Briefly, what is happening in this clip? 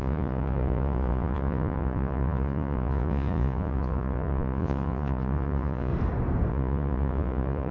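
Steady wind rumble on the microphone and water moving past a kayak's hull as it travels.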